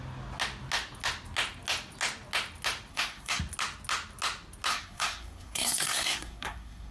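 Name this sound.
screen impact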